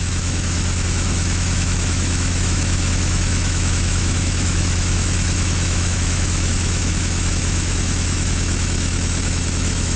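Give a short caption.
Avro 504K biplane's rotary engine in flight.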